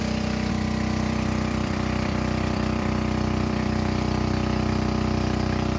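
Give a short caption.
Motorboat engine running loud and steady at a constant speed, with no rise or fall in pitch, while the boat tows a raft.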